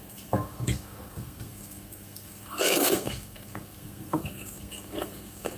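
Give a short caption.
Close-miked eating: soft chewing, lip smacks and small clicks as pork rib meat and rice are eaten by hand.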